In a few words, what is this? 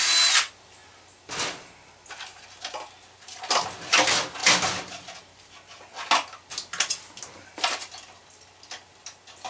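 cordless drill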